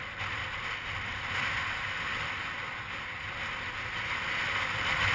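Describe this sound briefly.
Steady wind noise rushing over the microphone of a moving bicycle, with a low rumble from rolling over rough, cracked asphalt.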